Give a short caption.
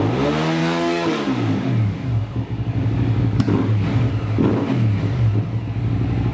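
2012 Hyosung GT650R's 650cc V-twin engine running through a custom exhaust, revved up and back down with the throttle several times. Between revs it idles steadily.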